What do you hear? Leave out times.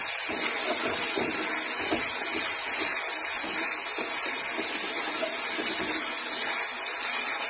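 Curry base of spices and tomato frying and bubbling in oil in a kadai: a steady sizzle, with a few sharp spatula clicks against the pan.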